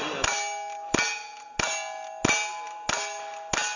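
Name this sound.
rifle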